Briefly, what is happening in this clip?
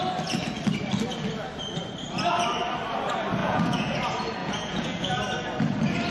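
Floorball play in a sports hall: indistinct shouts from players and spectators over repeated short clacks of sticks and ball on the court floor, echoing in the large hall.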